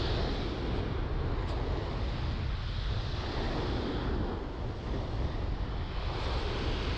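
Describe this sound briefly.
Strong wind buffeting the microphone over surf breaking on the shore.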